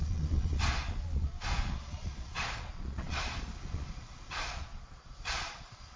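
Steam locomotive working, its exhaust chuffing in separate hissing beats about once a second over a low rumble, the whole growing fainter.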